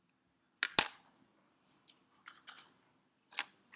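Sharp clicks from computer mouse and keyboard use: a loud double click about a second in, then three softer clicks, over a faint low hum.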